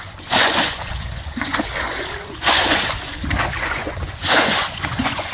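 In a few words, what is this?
water splash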